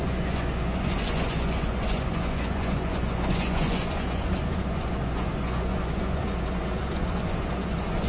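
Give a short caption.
Truck engine running steadily at highway speed, heard loud from inside the cab together with road and wind noise.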